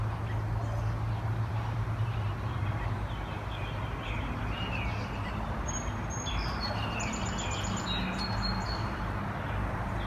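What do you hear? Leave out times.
Small birds chirping in short repeated notes over a steady low background rumble.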